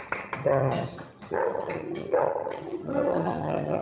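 People's voices in a room, with a few sharp knocks near the start and a short, yelping call about three seconds in.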